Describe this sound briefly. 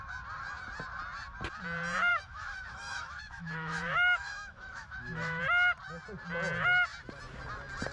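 Canada geese honking as they come in.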